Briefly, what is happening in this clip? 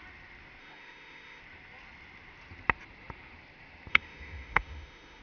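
River water rushing past an inflatable kayak, with sharp knocks and splashes from paddling against the hull and camera: about six of them.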